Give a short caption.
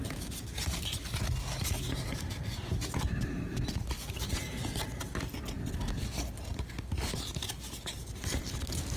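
Baseball trading cards being thumbed through by hand, the glossy card stock sliding and rubbing against the stack with faint scrapes and irregular small clicks.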